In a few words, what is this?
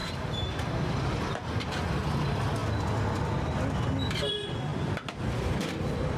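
cooking utensils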